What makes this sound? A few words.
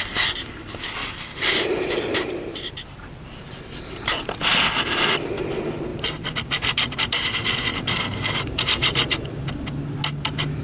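breathing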